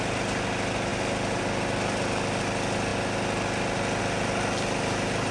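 Fire truck's engine idling steadily, a continuous low hum.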